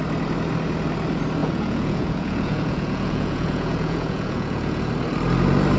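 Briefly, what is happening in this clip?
Diesel engine of a JCB backhoe loader running steadily at low revs.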